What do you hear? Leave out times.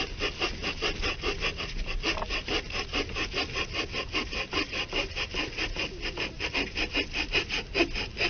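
Bahco Laplander folding pruning saw cutting through a dead branch in quick, even back-and-forth strokes, a steady rasping run that keeps going without a break. Its coated blade drags a little in the cut.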